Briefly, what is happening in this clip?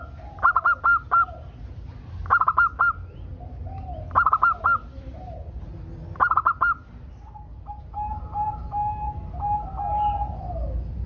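Zebra dove (perkutut) singing: phrase after phrase of quick rattling coos.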